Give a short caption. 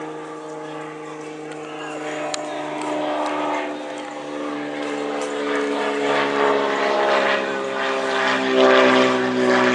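A propeller aircraft flying over.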